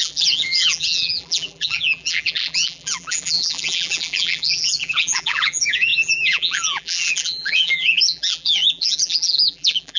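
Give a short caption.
Oriental magpie-robin singing: a long, unbroken run of rapid, varied whistled phrases, trills and chatters, with only short pauses.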